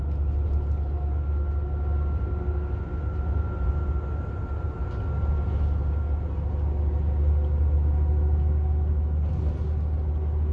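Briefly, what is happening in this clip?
Cabin sound of a 2019 Grande West Vicinity bus under way, its Cummins ISB 6.7-litre diesel and ZF EcoLife automatic transmission giving a deep steady rumble with a thin high whine on top.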